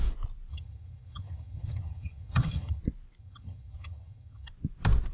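Computer keyboard and mouse clicks: a few sharp key presses and clicks spaced a second or two apart, with fainter taps between, as a keyboard shortcut is used and file tabs are clicked.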